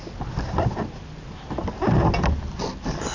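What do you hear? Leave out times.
Handling noises on a plastic kayak deck as a bungee cord is stretched and hooked down over a rubbery non-slip mat on the hatch lid: scattered knocks and rustles.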